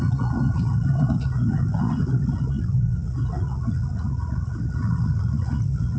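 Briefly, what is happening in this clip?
Turboprop airliner's engines and propellers droning steadily, heard from inside the passenger cabin as the aircraft rolls along the runway. The drone holds a low hum with a couple of fainter higher whining tones.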